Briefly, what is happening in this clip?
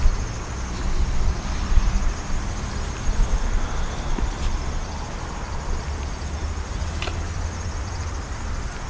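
Outdoor ambience on a city walk: a steady, fluctuating low rumble.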